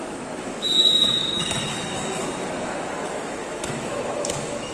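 Referee's whistle blown once, a steady high tone lasting about a second and a half, over background chatter. Two sharp knocks follow later.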